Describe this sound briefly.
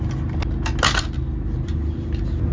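Plastic handling noise from a Genius gamepad being taken apart on a wooden table.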